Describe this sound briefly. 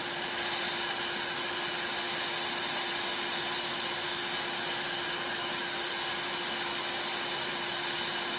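Hot air rework station blowing a steady hiss of hot air at 50% airflow onto an SMD IC, with a steady hum underneath, melting the solder beneath the chip so it can be lifted off.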